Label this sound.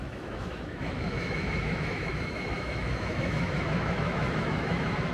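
train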